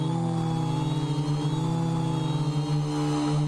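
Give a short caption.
Quadcopter's electric motors and propellers humming steadily, heard from the onboard camera, the pitch wavering as the throttle is adjusted in the hover.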